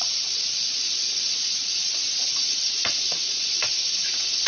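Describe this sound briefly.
Curved machete chopping sugar cane stalks.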